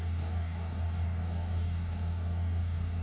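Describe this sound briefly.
Heavy diesel engine of construction machinery running steadily with a low drone.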